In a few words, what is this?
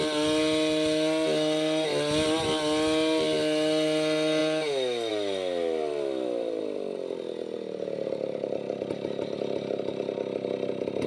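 chainsaw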